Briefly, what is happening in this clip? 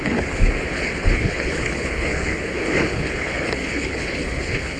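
A steady rushing noise.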